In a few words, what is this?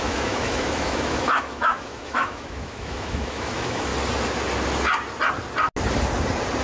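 dog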